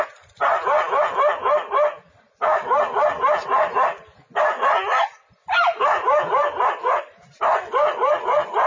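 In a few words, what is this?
dog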